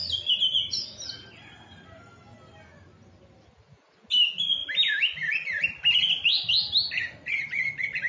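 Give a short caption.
Orange-headed thrush singing.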